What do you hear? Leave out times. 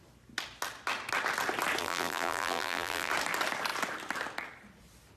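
Applause from a small group of people.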